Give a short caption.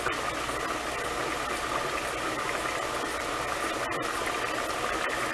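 Pot of lima beans and ham hocks at a rolling boil, the liquid bubbling steadily under a lid left partly open.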